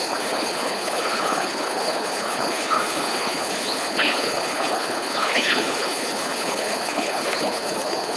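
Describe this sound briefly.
Steady rush of water running over a shallow weir in a concrete canal.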